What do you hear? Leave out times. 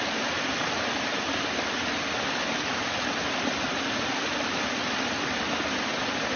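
Small woodland cascade spilling over mossy rock steps: a steady, even rush of falling water.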